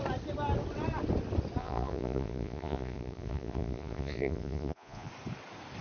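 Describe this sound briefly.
Wind buffeting the microphone in a low rumble.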